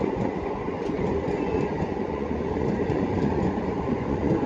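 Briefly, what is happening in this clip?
Electric multiple-unit train passing close by, its coaches' wheels rumbling and clattering along the rails.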